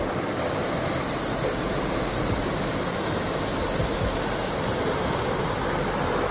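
Steady rushing of a rocky hill stream and its waterfall, white water pouring over boulders.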